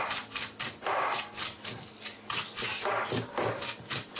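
Stone pestle pounding steamed tilapia in a stone mortar, with repeated sharp knocks of stone on stone at about three to four strokes a second.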